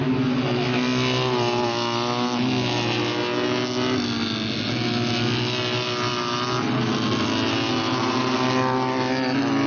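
Two-cylinder Fiat 500 race car engines at high revs as several cars pass in close succession. The engine pitch drops and climbs again several times as the drivers lift and change gear.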